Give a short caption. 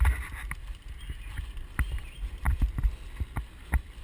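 Mountain bike ridden fast over a dirt forest trail, heard from an onboard camera: a steady low rumble of tyres and wind, broken by frequent sharp knocks and rattles as the bike jolts over roots and bumps.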